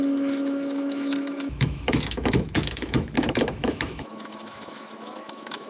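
Hand socket ratchet clicking in quick, uneven runs as it loosens the nuts holding the radiator, the clicks thinning out near the end. A steady hum is heard for the first second and a half.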